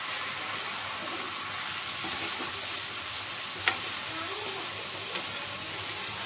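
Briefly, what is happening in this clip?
Chicken pieces frying in oil in an aluminium kadhai, a steady sizzle, while a slotted metal spoon stirs and scrapes them through the pan, with a few sharp clinks of the spoon against the metal.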